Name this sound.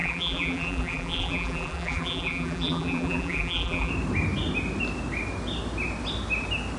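bird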